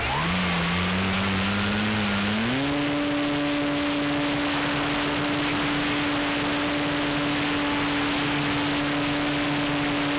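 E-flite Beaver RC plane's electric motor and propeller, heard from on board, throttled up for takeoff: the motor's pitch rises in two steps over the first three seconds, then holds steady under a loud rush of propeller wash and wind over the microphone.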